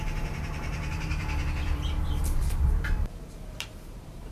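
Outdoor ambience with a low rumble and a few birds chirping; the rumble stops suddenly about three seconds in.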